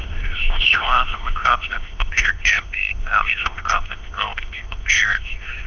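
A person talking without pause, the voice thin and narrow in tone, as if heard over a telephone line.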